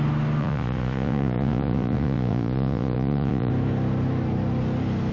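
Dodge Ram pickup's engine held at high revs under hard acceleration, one steady high engine note, with wind and tyre noise.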